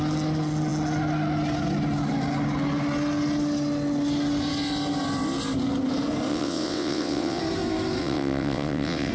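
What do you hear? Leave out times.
Drift cars' engines revving hard, their pitch rising and falling over and over as the cars slide around the track, with tyre noise underneath.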